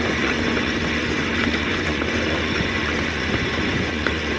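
Spinning reel being cranked steadily to bring in a small hooked whiting, its gears whirring faintly under a steady hiss of wind and surf.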